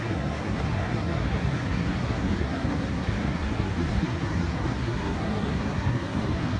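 Steady roar of Niagara Falls, the water thundering down into the gorge, with a deep rumble underneath.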